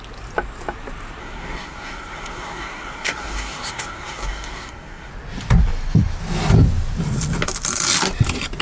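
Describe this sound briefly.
Scattered clinks, knocks and rustles of handling: a ceramic bowl lifted and set down on a wooden table, and a compact gas camping stove and its fuel canister taken from a wooden shelf and set down, metal clicking against metal and wood.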